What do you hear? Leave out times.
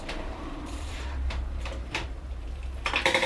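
Bicycle drivetrain turned by hand in a repair stand after the chain has been tensioned: the chain runs over the sprockets and the freewheel ratchets, with scattered clicks and rasping stretches.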